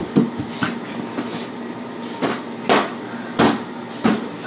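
Inflatable beach ball being hit back and forth by hand: a series of sharp, hollow smacks at irregular intervals, the loudest one right at the start.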